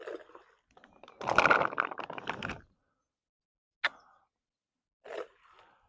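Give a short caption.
Close crunching and rustling handling noises in separate bursts, with a couple of sharp clicks.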